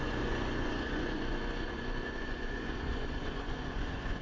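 Yezdi Adventure's single-cylinder engine running steadily at cruising speed, with wind rushing over the microphone.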